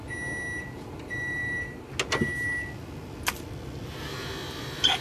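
Five-disc DVD changer beeping three times as it is switched off: three steady high beeps about a second apart, then a few sharp clicks.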